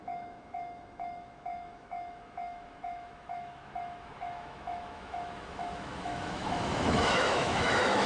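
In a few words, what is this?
train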